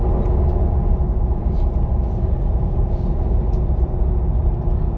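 Steady low rumble inside a KTX high-speed train carriage, with a faint steady hum over it and a few light ticks. It begins after a split-second gap.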